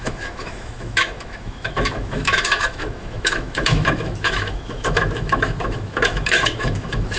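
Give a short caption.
Hand tools working on rusted steel front-suspension parts: a long run of clinks, knocks, scrapes and ratchet-like clicks.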